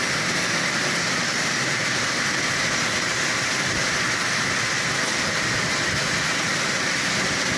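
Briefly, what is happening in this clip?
Automatic lathes turning bolt blanks, several machines running at once: a steady, even mechanical noise with a hiss, unchanging throughout.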